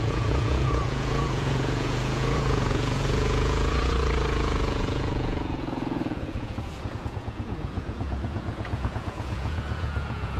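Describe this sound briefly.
Vehicle engine running under load, its pitch shifting up and down.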